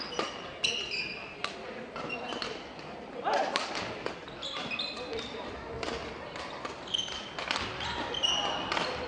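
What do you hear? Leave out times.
Badminton rallies in a large gymnasium: many sharp racket hits on the shuttlecock and footfalls on the wooden court floor, over steady background chatter and calls from players and spectators.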